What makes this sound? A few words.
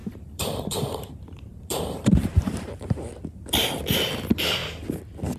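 mouth noise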